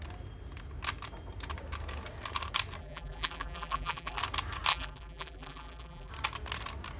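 Plastic clicking and clacking of a Latch Cube twisty puzzle being twisted in the hands. The irregular sharp clicks come several a second, with a few louder clacks, as faces are tried and jam against the puzzle's one-way latches.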